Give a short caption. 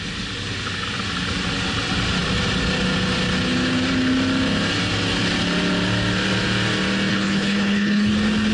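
A 2006 Mustang GT's 4.6-litre V8 under track acceleration, with wind and tyre noise.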